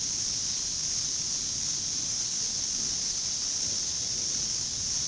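Steady high hiss over a low, uneven rumble of wind on the microphone.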